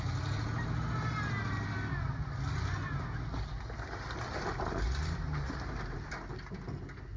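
A motor vehicle's engine running, a steady low rumble.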